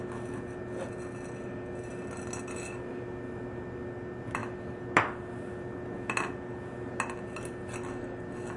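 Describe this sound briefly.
A few light metallic clinks and taps from a short piece of copper pipe and tools being handled.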